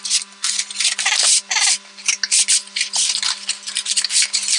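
Knife blade scratching and slicing at the packing tape and cardboard of a parcel, in a run of short scrapes and cuts with a longer rasping stretch about one and a half seconds in.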